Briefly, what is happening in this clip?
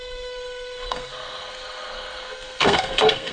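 A steady electric whine from the bolt pull-test rig's hydraulic pump.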